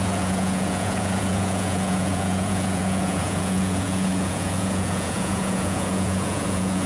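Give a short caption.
Kubota rice combine harvester's diesel engine running steadily with a deep drone while the machine cuts and threshes rice.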